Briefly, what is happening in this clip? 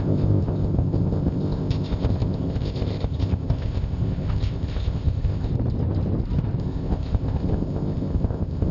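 A horse team pulling a racing wagon, with hooves clip-clopping over a steady low rumble and rattle from the wagon. It is heard close up from a microphone mounted on the wagon.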